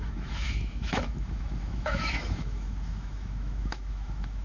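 Wood fire crackling under a saj griddle: a few sharp pops, the loudest about half a second in and another near the end, over a steady low rumble and some soft rustling.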